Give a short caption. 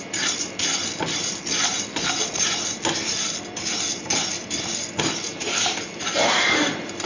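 Whole coriander, cumin and fennel seeds being stirred with a spatula as they dry-roast in a nonstick pan.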